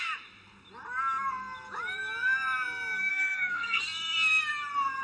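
Domestic cats caterwauling in a face-off: loud, long, drawn-out yowls that waver and bend in pitch, one after another with short breaks. These are the threat yowls of two cats squaring up to fight.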